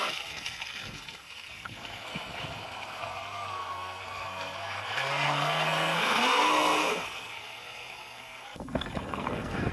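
Electric thruster motor of a radio-controlled boat running on the water, its whine stepping and gliding up and down in pitch with the throttle, loudest about two-thirds of the way through. A burst of rushing noise follows near the end.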